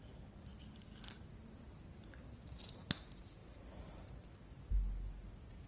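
Opinel No. 8 folding knife with a hornbeam handle being opened by hand: faint scraping and small ticks as the blade swings out of the handle, with a sharp metallic click about three seconds in as it comes fully open. A short dull thump from handling follows near the end.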